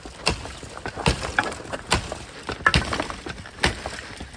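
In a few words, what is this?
knife chopping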